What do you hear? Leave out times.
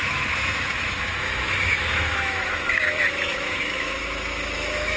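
Go-kart engine running at speed under constant rushing wind and road noise.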